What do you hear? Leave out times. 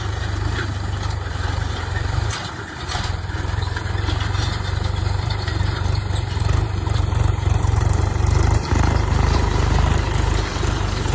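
Mahindra Yuvo Tech+ tractor engine running steadily under load as it pulls a disc harrow through stubble.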